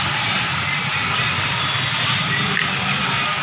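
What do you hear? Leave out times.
Street noise: a steady low motor-vehicle rumble with people's voices in the background.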